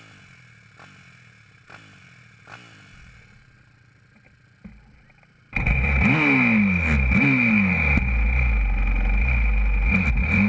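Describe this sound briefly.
YCF 125cc four-stroke pit bike engine heard from on board.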